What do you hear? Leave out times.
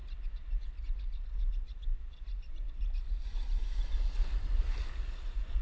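Wind buffeting the microphone.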